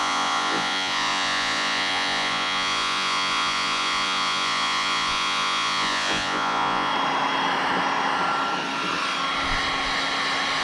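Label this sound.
heat gun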